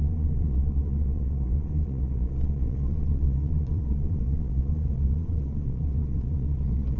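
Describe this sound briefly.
A car driving slowly along a narrow lane, heard from inside the cabin: a steady low rumble of engine and tyres on the road.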